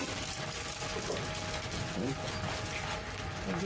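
Food frying on a hot flat-top gas griddle, a low, even sizzle with faint distant talk. There is a sharp sound right at the start.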